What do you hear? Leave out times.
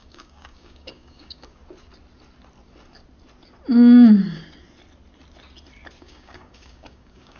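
Chewing a mouthful of fried pizza-dough taco empanada, with small crunches of the crisp crust.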